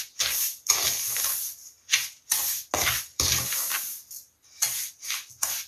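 A wooden spoon stirring and scraping dry cassava starch and corn flour in a metal bowl. It makes a rhythmic rustling scrape, about two strokes a second.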